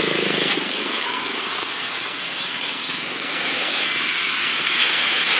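A motor vehicle's engine hum that fades away about half a second in, leaving steady outdoor background noise with a few faint clicks.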